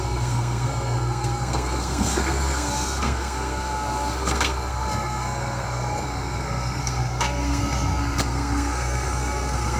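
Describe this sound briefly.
Hitachi hydraulic excavator's diesel engine running steadily under work as the boom and bucket move, with faint whining tones that come and go. A few sharp knocks.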